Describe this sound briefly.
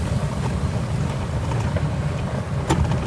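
Steady low rumble of a vehicle rolling along a paved path.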